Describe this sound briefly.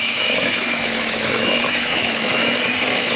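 Electric hand mixer running steadily at speed, its beaters churning an egg into thick cake batter, with a steady high-pitched motor whine.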